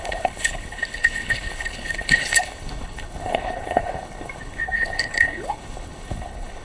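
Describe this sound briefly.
Water splashing and gurgling as the microphone goes under the surface of a shallow river.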